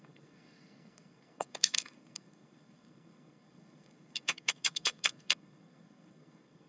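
Crisp clicks and crackles of eating a toasted Subway sub, in two short clusters: a few about two seconds in, then a quick run of about seven around the middle.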